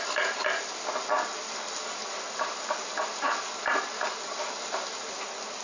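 Kitchen knife chopping an onion on a wooden cutting board: quick regular strokes about four a second, then slower scattered cuts after about a second. Under it, a steady sizzle of habanero peppers frying in oil in a pot.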